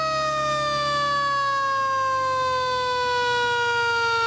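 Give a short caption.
Mechanical siren of a Honda CB750P police motorcycle, driven by a friction drum pulled against the rear wheel, giving one long wail that slides slowly down in pitch.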